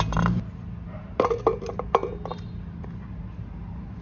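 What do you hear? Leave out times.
A steel kitchen knife chopping a peeled gourd on a wooden chopping board.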